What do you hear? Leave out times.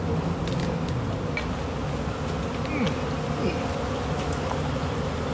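Honeybees of a queenless colony buzzing steadily around the open hive. It is a constant low hum of many wingbeats, with no let-up.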